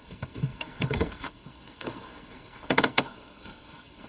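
Handling noises from a car battery's disconnected terminal clamp and cable being set down on a microfiber cloth over the battery: a few light knocks about a second in and a quick run of sharp clicks about three seconds in.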